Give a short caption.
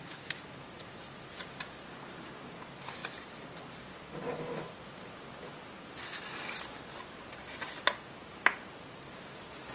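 Copper tissue foil paper crinkling and crackling as it is folded and creased by hand. The sound is a run of irregular sharp crackles with softer rustling between them.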